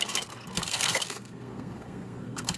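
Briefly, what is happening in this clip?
Ice cubes clattering out of a self-serve ice dispenser into a clear plastic cup.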